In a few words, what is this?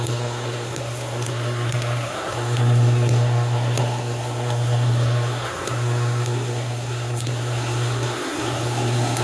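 hair clipper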